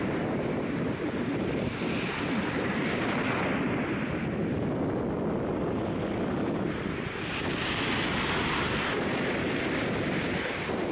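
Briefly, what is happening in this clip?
Small waves lapping and washing over a sandy shoreline in shallow water.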